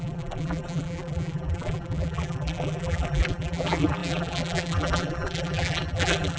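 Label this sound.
motor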